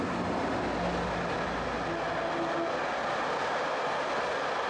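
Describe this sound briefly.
Long freight train of empty flat wagons, hauled by an electric locomotive, rolling past at close range: a steady rumble and rattle of wheels on rails.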